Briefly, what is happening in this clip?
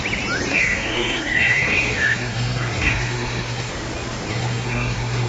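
Small birds chirping and singing in quick, short calls over faint outdoor background noise, with a faint low steady hum that comes and goes.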